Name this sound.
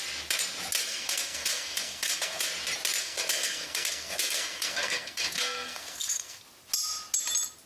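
screwdriver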